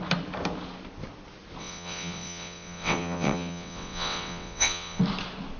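Light metallic clinks and knocks from handling a Cat D11 engine's steel oil-centrifuge rotor clamped in a bench vise, with one sharper, ringing metal clink about five seconds in.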